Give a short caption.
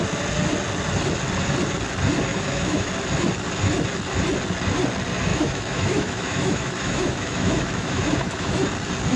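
Handheld electric drum drain auger running steadily with many small clicks, its spinning cable working through a kitchen sink drain line clogged with grease.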